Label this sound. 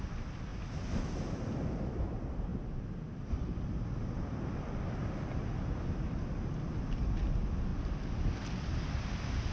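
ocean waves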